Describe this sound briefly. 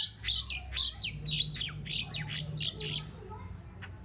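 Caged crested myna calling.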